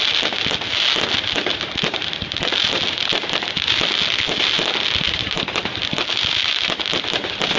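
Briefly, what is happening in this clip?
Fireworks display finale.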